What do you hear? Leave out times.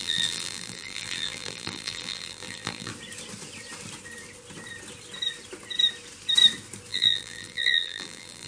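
Quail chicks peeping.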